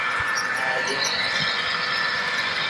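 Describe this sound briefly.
HO-scale model train running on the track.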